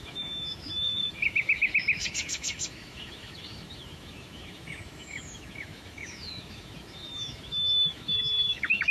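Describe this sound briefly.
Several wild birds singing: a steady stream of short chirps and whistles.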